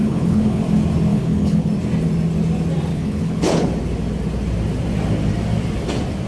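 A steady low mechanical hum, with a sharp click about three and a half seconds in and a fainter one later.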